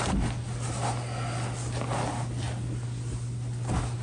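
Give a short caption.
A quilt rustling as a person settles under it on a camp cot.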